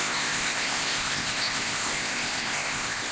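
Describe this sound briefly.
Model trains running on a layout.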